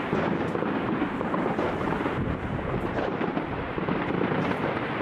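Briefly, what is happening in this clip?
Many fireworks going off at once, their bangs and crackles merging into one steady, thunder-like rumble.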